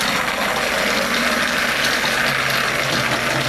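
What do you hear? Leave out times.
Battery-powered TrackMaster Royal Spencer toy train running on plastic track: the steady whirr of its small electric motor and gears, with the wheels and cars clattering along the rails, growing louder and fainter in turn.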